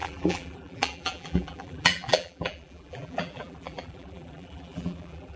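Stainless steel cake tin clinking and knocking against ceramic plates as a baked flan is turned out of it. The knocks come irregularly, a dozen or so sharp clinks.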